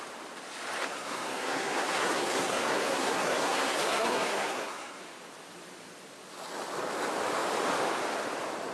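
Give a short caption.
Ocean surf: waves rolling in and washing back.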